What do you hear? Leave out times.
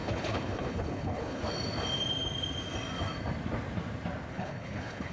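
Peppercorn A1 Pacific steam locomotive 60163 Tornado running past at low speed.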